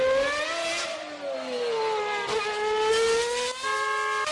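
Car engine revving, its pitch climbing, dipping and climbing again over a few seconds.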